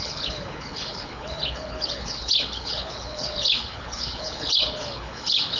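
A small bird chirping repeatedly, short sharp high chirps about once a second, with a fainter lower arched call repeating underneath.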